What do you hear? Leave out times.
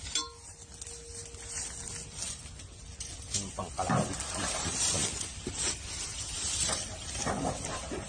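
Rustling and scraping of grass and dry debris being searched through by hand, with scattered knocks.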